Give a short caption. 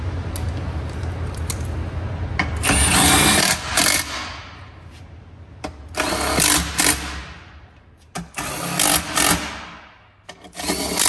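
A cordless power driver runs bolts into an aluminium transmission case.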